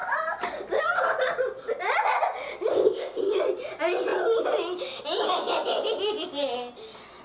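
A young girl laughing hard in repeated fits of giggles, the giddy laughter of an overtired child.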